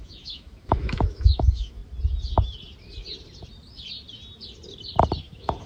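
Small birds twittering and chirping steadily. Over this come a handful of light clicks and low knocks as a metal tin tray is handled and set down on wooden boards, clustered about half a second in and again twice near the end.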